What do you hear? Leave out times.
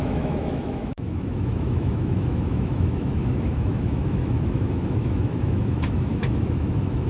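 Steady in-flight cabin noise of an Airbus A380 at cruise: low rumble and airflow hiss.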